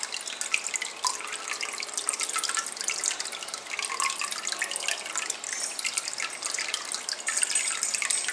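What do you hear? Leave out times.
Thin stream of water trickling and dripping into a ceramic basin of water: a steady, unbroken patter of small splashes.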